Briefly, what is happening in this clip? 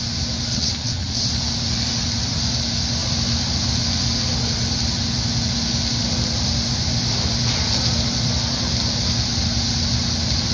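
Food sizzling steadily on a hot hibachi griddle, over a constant low hum with a faint steady tone.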